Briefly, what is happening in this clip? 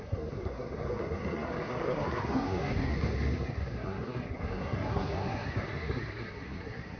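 A train approaching, passing close by and moving away.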